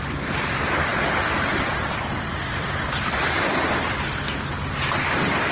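Small waves lapping and washing up on a gravelly freshwater shore, with wind buffeting the microphone; two louder washes come about halfway through and again near the end.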